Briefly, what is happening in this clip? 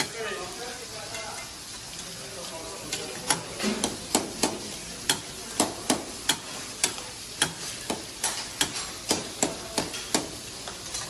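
Metal ladle clanking and scraping against a steel karahi wok as mutton karahi is stirred, over the sizzle of the meat and tomatoes frying.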